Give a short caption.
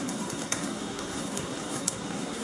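Scattered clicks of laptop keys being pressed.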